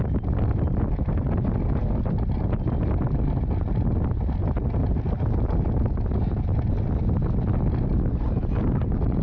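Wind buffeting a boat-mounted microphone, mixed with the rush of water, on a Moth foiling dinghy sailing at about 40 km/h. A loud, steady rush that flutters constantly.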